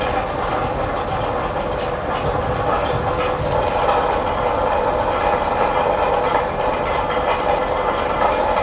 Yville-sur-Seine, France - Rain in a barn
We are hidden in a barn, during a powerful rain.